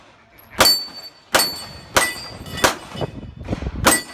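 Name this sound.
pistol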